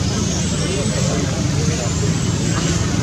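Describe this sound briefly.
Steady low background rumble with faint, indistinct voices.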